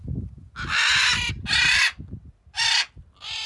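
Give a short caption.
Macaws giving a run of loud, harsh squawks.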